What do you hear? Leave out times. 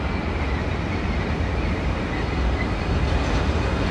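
Trains moving slowly through a station.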